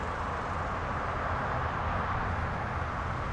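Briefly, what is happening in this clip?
Steady hum of distant road traffic: a constant low rumble and hiss with no distinct events.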